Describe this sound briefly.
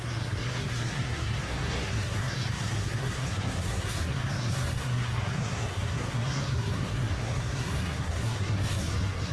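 Steady outdoor background noise with a low rumble, and faint high chirps now and then.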